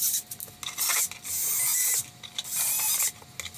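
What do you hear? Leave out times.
A hand brushing and rubbing across a plastic cover, sweeping away shavings around freshly cut holes: a series of short, irregular swishes.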